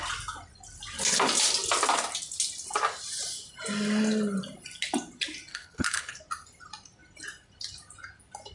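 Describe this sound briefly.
Raw rice grains crunched in the mouth, in quick sharp clicks.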